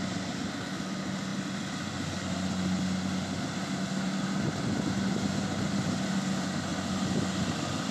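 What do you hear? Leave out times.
Kubota DC70 rice combine harvester running close by: its diesel engine and threshing machinery give a loud, steady machine drone.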